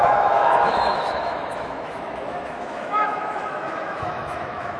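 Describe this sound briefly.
A futsal ball being kicked and bouncing on the hard floor of an echoing indoor sports hall, amid shouting from players and spectators.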